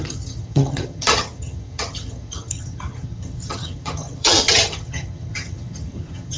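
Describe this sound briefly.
Two people eating at a table: chewing and mouth sounds with scattered light clicks of chopsticks and spoon.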